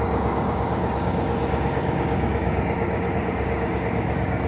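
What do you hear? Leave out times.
Jet boat engine running steadily at a low, even pitch.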